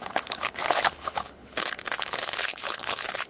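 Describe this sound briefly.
Cellophane wrap and a foil trading-card pack crinkling and crackling as they are unwrapped by hand.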